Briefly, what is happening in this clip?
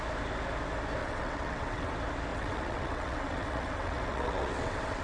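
Steady machinery drone inside a pigeon transport trailer, an even low hum under noise.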